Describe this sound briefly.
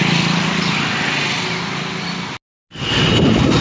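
Wind and road noise on the microphone while riding in a moving vehicle.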